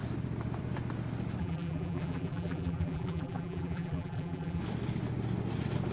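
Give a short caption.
Small engine of a ride-on miniature railway train running steadily, with wheels clattering along the track.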